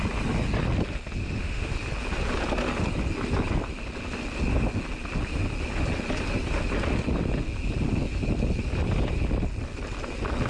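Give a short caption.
Mountain bike ridden downhill on a dirt trail: knobby tyres rolling over dirt and roots, and the bike's chain and frame rattling and knocking over bumps. Wind rumbles on the microphone throughout.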